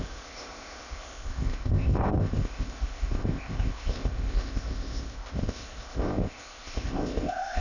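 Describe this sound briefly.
Radio-controlled 1/10-scale short-course 4x4 trucks racing on a dirt track, their motors and tyres mixed with voices on the drivers' stand.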